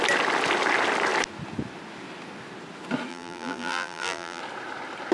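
A large pot of goat intestine curry simmers and sizzles as a ladle stirs it. This stops abruptly about one and a half seconds in, leaving near quiet with a few faint knocks, then a sudden loud clatter near the end.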